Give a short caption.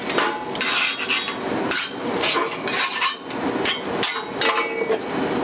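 Repeated metal clanks and scraping from a commercial charbroiler's metal grates being scrubbed with a wire brush and lifted out, knocking against the steel of the broiler.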